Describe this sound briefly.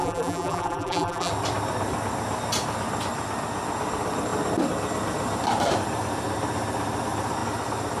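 Hoover Dynamic front-loading washing machine running a suds-lock spin. Too much foam holds the drum back from a full spin, so there is a steady machine hum with a few short clunks from the drum and laundry.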